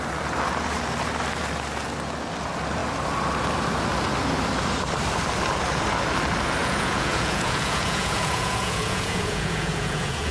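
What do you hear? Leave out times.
A Mercedes-Benz saloon driving up over a dirt lot and pulling in.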